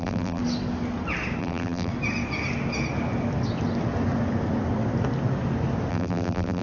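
Small birds chirping in short high notes and quick falling calls, mostly in the first half, over a steady low mechanical hum.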